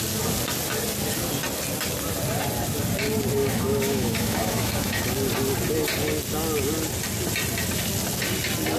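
Nalli chaap (mutton shank meat) with egg and mince frying on a large flat griddle (tawa), sizzling steadily. Metal spatulas scrape and clack against the griddle in quick, irregular strokes as the cook chops and turns the food.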